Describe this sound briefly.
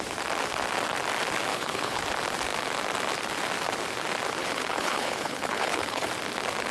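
Typhoon rain falling steadily and hard on a wet wooden boardwalk and pond, with a few short low gusts of wind on the microphone.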